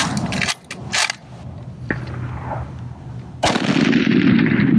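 A single shot of Malaysian L2A2 7.62x51mm ammunition from a bolt-action Israeli K98k Mauser converted to 7.62 NATO, about three and a half seconds in; its report rolls away for more than a second. Before it come a few sharp metallic clicks of the bolt being worked to chamber the round.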